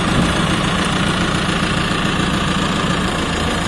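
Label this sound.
telehandler engine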